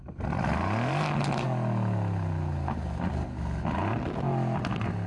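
Aston Martin Vantage Roadster's twin-turbo V8, in track mode, revved at a standstill through its quad exhaust. A sharp rev about half a second in falls away slowly, and a second, shorter rev comes about four seconds in, with a few sharp cracks from the exhaust along the way.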